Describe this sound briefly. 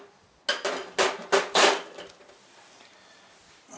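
Steel bolts and small hand tools clinking against each other and a metal parts tray as they are sorted through by hand: scattered clicks and clatters.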